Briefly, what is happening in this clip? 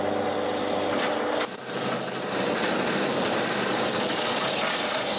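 Drill press motor running as the bit drills into a small metal part held in a drill press vise.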